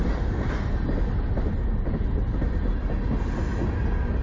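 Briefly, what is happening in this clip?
Freight cars of a manifest train rolling past close to the track: steel wheels on the rails, loud and steady, with repeated clacks as the wheels cross the rail joints.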